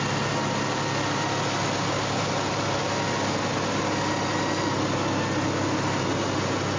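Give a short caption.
Cessna 180's Continental O-470 six-cylinder engine and propeller running steadily in cruise, heard from inside the cockpit.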